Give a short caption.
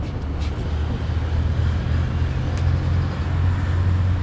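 Steady low rumble of distant city traffic, with a few faint clicks from light handling.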